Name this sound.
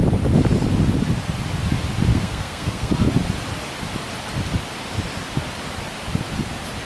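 wind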